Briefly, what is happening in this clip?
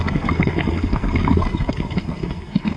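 A scuba diver breathing through a regulator underwater: a short hiss on each inhalation.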